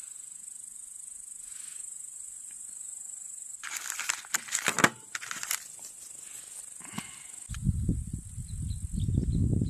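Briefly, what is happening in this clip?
Steak sizzling in a cast-iron skillet over a campfire. After a cut comes a quieter stretch with a few sharp clicks.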